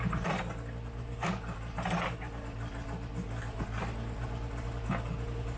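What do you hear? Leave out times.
Case 580C backhoe's engine running steadily under a digging load.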